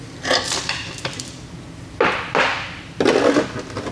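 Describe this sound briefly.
Geared engine stand being hand-cranked to roll a 1275cc A-Series engine block over. Scattered, irregular clunks and clicks.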